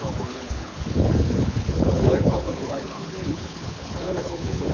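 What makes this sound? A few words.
rain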